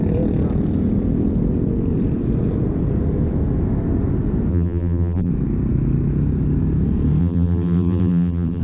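Rusi Classic 250 motorcycle engine running at low speed under the rider, with road and traffic noise. About halfway through the engine note rises and falls as the bike pulls away and accelerates.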